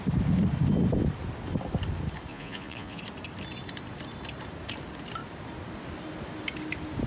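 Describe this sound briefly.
Light metallic clinks and jingles of chrome acorn lug nuts being turned onto the wheel studs by hand, with two stretches of duller handling noise.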